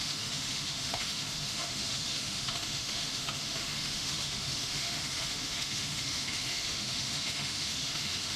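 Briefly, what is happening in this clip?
Chicken wings sizzling steadily in hot oil in a wok, browning to a light char. A few light clicks come from a wooden spatula and chopsticks turning the pieces.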